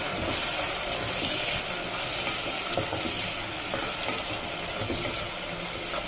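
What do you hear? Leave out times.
Chopped onions sizzling in hot butter and oil with whole spices in a clay pot, stirred with a wooden spatula: a steady high hiss of frying with faint small crackles.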